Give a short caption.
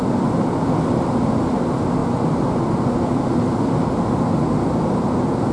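Steady, distant rumble of an Airbus A380 jet airliner's four engines passing high overhead.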